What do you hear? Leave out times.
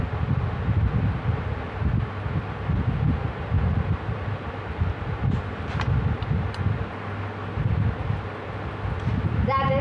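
Uneven low rumble of moving air buffeting the microphone, over a faint steady hum.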